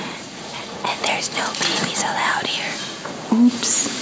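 Soft, whispery vocal sounds, followed by a short voiced sound shortly before the end.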